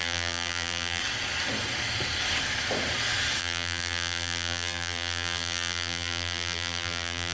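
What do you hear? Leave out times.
Raw mutton pieces sizzling steadily in curry spice paste in a frying pan, stirred with a wooden spatula that knocks against the pan a few times.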